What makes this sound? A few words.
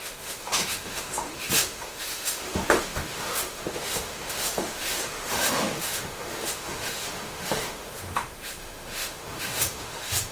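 knife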